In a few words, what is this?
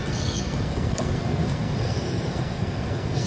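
raven pecking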